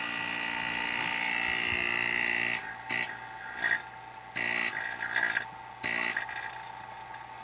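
Vevor 4.5 CFM rotary-vane vacuum pump running with its intake open to free air, a steady motor hum and whine with a lot of suction noise and vibration into the desk. Its sound dips and comes back several times in the second half.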